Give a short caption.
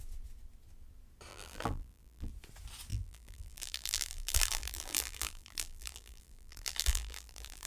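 A foil trading-card pack torn open and its wrapper crinkled, in a few rustling stretches, with the cards handled between them.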